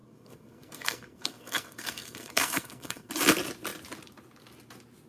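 A trading card pack wrapper being torn open by hand, crinkling and tearing in a string of crackling bursts for about three seconds, loudest near the middle.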